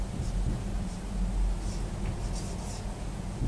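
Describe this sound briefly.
Marker pen writing on a whiteboard: a string of short, scratchy strokes in small clusters over a low, steady hum.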